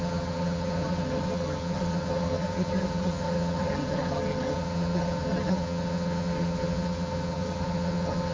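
Steady electrical mains hum on the sound feed: a low, even buzz made of many fixed tones, with faint, distant voices barely showing through in the middle.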